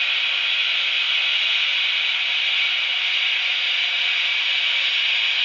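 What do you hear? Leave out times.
Steady hiss of escaping steam from steam locomotive No. 315, growing a little louder as the engine comes closer.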